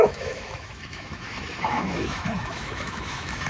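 A dog barks once, a single short, sharp bark just after the start.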